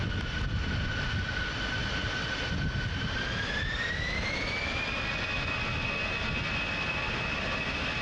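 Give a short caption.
Airbus A320's twin jet engines spooling up for take-off.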